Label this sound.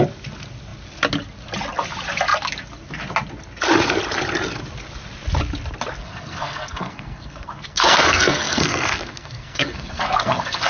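water splashing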